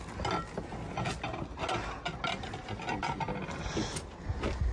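Tableware being handled on a table: plates being picked up and stacked, with irregular light clicks and knocks, two sharper ones about two and three seconds in.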